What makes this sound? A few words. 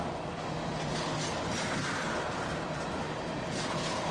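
freight train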